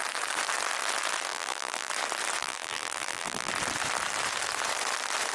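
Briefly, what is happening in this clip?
Heavy rain pattering steadily, a dense hiss of many close drop impacts.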